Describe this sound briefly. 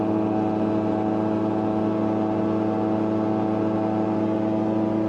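CGS Hawk ultralight's engine and propeller droning steadily in cruise flight, heard from inside the cockpit, the tachometer reading about 5,650 rpm. The pitch and level hold constant throughout.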